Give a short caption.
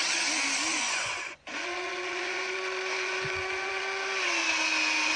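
Small electric motors of a Huina remote-control model excavator whining as it digs, the pitch stepping up and down as the boom, bucket and tracks start and stop.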